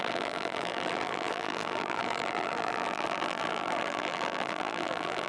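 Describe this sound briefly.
Loud, steady din of vehicle engines running, with people's voices talking over it.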